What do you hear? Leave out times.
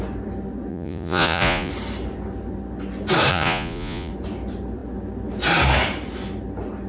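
A man's forceful exhalations while bench-pressing a 200-pound barbell, one hard breath out with each rep.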